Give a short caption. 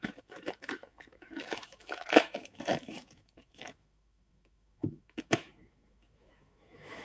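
Foil wrapper of a football trading-card pack being torn open and crinkled.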